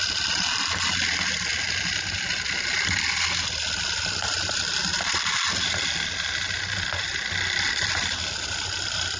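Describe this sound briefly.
Clockwork mechanism and chain drive of a c.1890 Roullet & Decamps walking leopard automaton running.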